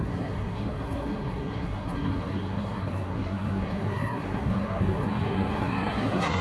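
Steady road traffic noise with a low, even hum underneath, growing slightly louder in the second half.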